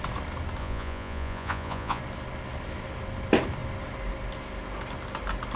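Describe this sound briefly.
Typing on a computer keyboard.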